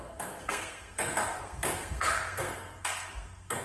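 Table tennis rally: the ball clicking sharply off the bats and the table in quick alternation, about two to three hits a second, some hits ringing briefly.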